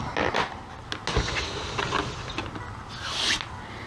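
A few sharp knocks and clicks of things being handled on a wooden tabletop, strongest in the first second and a half, then a short rustle a little past three seconds in.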